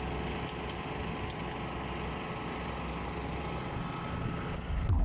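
Putzmeister M 42-4 truck-mounted concrete pump running steadily with its engine on. A few faint clicks come early. About four and a half seconds in, a sudden loud low boom cuts in.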